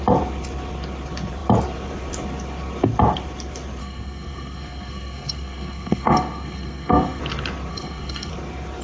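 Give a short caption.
Metal fork clinking and scraping against a ceramic baking dish as it stirs berries in their juice.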